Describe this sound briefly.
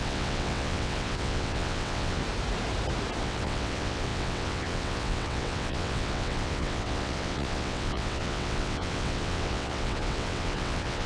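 Steady rushing of water: a creek and waterfalls running through a narrow stone gorge, an even, unbroken wash of sound.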